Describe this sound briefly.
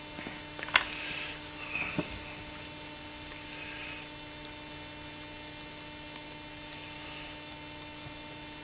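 Steady electrical mains hum.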